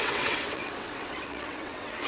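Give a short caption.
Ponsse Scorpion King forest harvester working: the engine and hydraulics run steadily while the harvester head's chain saw makes about ten short cuts through a tree stem, bucking it into logs.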